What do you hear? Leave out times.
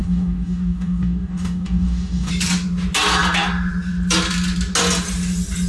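A steel tape measure being handled: small clicks.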